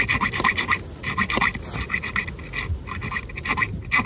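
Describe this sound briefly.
Leatherman Surge multitool's metal-cutting saw blade sawing back and forth through a large, wet, rusty iron nail: a steady rasp broken by short pauses.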